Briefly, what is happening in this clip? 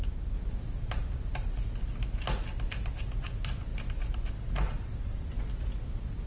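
Small screwdriver and screws clicking and ticking against the open aluminium case of a MacBook Pro as the hard-drive bracket is screwed back in, with a few louder sharp taps.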